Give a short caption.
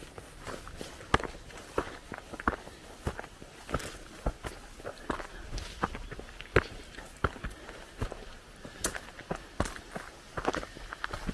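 Footsteps crunching on a stony dirt hiking path at a steady walking pace.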